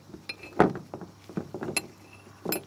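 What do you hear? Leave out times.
Metal oil filter sandwich adapter with a brass fitting being handled and knocked against a plastic truck bed liner: a scatter of light clinks and knocks.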